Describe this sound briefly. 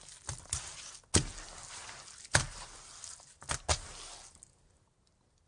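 Very wet dish towel wiped and pushed across a wooden table.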